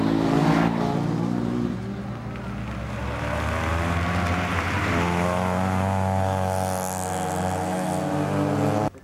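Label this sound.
car engine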